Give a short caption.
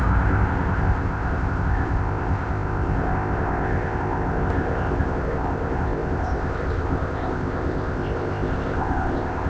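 Steady, deep rumble of highway traffic, an unbroken drone with no single passing vehicle standing out.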